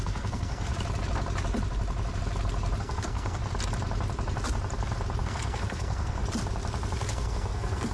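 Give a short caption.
A small engine drones steadily at a low idle throughout. Over it come scattered clicks and knocks of live crawfish and a trap being handled in a plastic crate.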